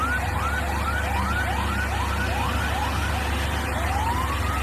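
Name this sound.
siren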